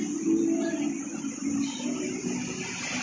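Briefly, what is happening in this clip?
Heavy typhoon rain falling steadily, a continuous hiss, with faint talking in the background.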